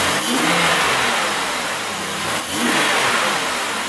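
2007 Chevrolet Impala's 3.5-litre V6 blipped twice from idle, each rev rising and falling back. A little misfire remains, logged on cylinder 1.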